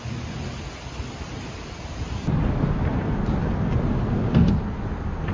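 Wind noise and a low rumble of thunder as a storm comes over. About two seconds in, the plastic hull of an Old Town Sportsman kayak scrapes and knocks as it is dragged down a concrete boat ramp toward the water.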